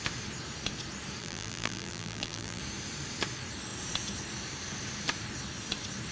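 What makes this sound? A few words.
desoldering pump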